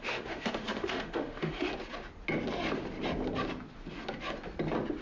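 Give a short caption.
A two-edged clog-maker's heel knife scraping and paring inside a poplar-wood clog in quick repeated strokes, shaving and smoothing the heel seat and side walls.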